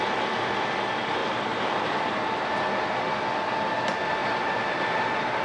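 ACER Dynamic 29 x 60G engine lathe running under power, its carriage power-driven along the bed: a steady mechanical whir with a high whine from the gearing that grows clearer after a second or so.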